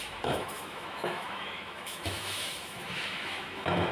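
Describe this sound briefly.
Five sharp knocks of kitchen things being put down on a counter, at uneven intervals.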